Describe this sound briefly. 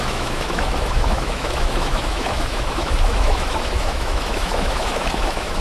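Sea waves washing on a shore: a steady rush of surf that swells gently.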